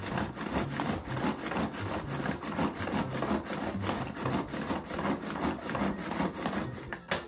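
Pull-cord manual food chopper mincing cooked chicken breast: rapid repeated pulls of the cord, each spinning the blades with a rasping whirr, several strokes a second. It stops with a sharp click near the end.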